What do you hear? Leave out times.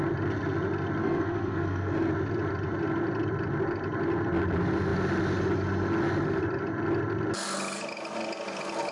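Drill press running, its twist bit cutting through the plastic dial cover of a bathroom scale: a loud, steady motor hum with the noise of the cut.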